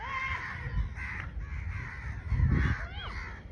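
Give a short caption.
A large flock of crows cawing continuously, many harsh calls overlapping. A few low thumps break in.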